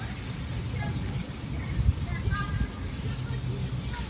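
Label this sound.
cricket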